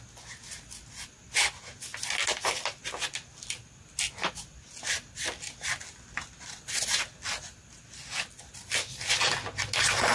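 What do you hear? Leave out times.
Scissors snipping through a sheet of patterned paper, with the paper rustling and crinkling as it is turned and handled. Quiet, irregular snips and rustles.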